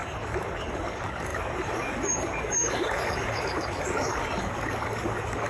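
Shallow, fast-flowing stream running steadily over riffles. Two brief high-pitched sounds stand out about two and three seconds in.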